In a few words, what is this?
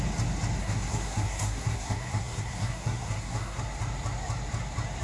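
diesel locomotive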